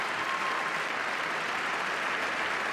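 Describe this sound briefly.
Large hall audience applauding steadily, growing slightly louder as it goes on.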